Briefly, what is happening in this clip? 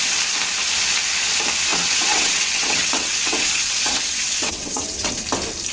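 Hot oil sizzling hard in an aluminium kadai as a tempering of mustard seeds, cumin, fenugreek, garlic, dried red chillies and curry leaves fries, with a steel spoon clicking and scraping against the pan.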